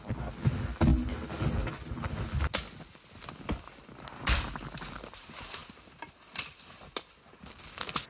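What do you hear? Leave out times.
Footsteps crunching in snow, with wind buffeting the microphone, while a log is carried on the shoulder.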